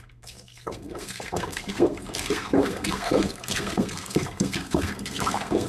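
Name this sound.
water pouring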